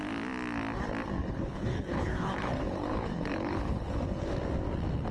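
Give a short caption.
Kawasaki KX450F single-cylinder four-stroke motocross bike engine under throttle on the track.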